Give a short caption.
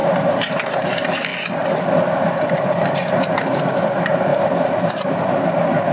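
Double-action airbrush (Iwata HP-BCS Eclipse) spraying thinned paint.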